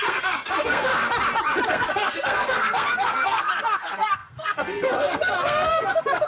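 Several men laughing hard together, voices overlapping, with a brief lull about four seconds in.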